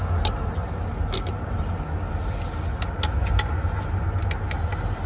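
Low, steady rumble of wind on the microphone, with several light clicks scattered through it.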